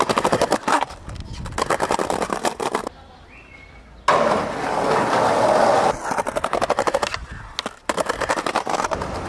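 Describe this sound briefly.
Skateboard wheels rolling over concrete and paving, with sharp clacks of the board popping and landing. The sound cuts off and changes abruptly a few times as one take gives way to the next.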